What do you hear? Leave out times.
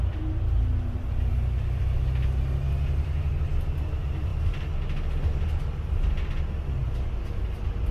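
Double-decker bus engine running as the bus drives, a heavy low drone heard from the upper deck.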